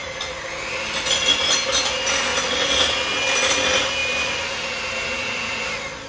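Electric hand mixer running steadily, its beaters whirring through egg yolks in a glass bowl; the motor stops near the end.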